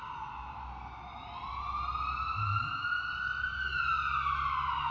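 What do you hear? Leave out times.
Emergency-vehicle siren wailing.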